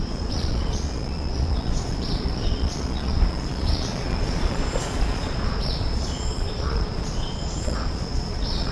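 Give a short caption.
Tropical ambience: insects trilling in one steady high note.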